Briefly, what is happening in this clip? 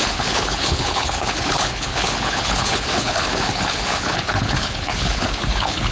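Hamsters scurrying and rummaging through wood-shaving bedding: faint, irregular small clicks and rustles.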